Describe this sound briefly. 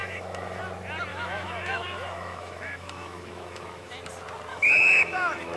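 Players on the field shouting calls to each other.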